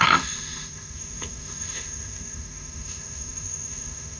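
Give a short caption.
Steady high-pitched drone of insects, broken by a few sharp knocks.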